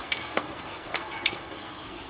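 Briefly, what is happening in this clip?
Cabbage, carrot and meat stir-frying in a large metal wok: a steady sizzle.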